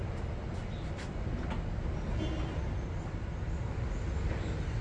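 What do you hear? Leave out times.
Steady low background rumble, with a few faint light clicks and knocks of plastic as a headlight unit is handled and seated into the front bumper.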